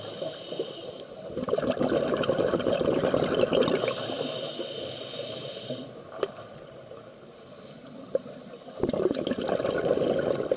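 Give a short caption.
Scuba breathing through a regulator underwater.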